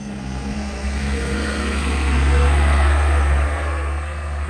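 Yellow medium cargo truck's diesel engine running under load as it drives past close by, getting louder to a peak about three seconds in and then easing as it moves away.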